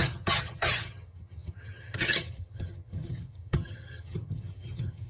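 Wet hands rounding a ball of einkorn bread dough on a worktop: soft handling and rubbing, broken by a few sharp clicks and taps.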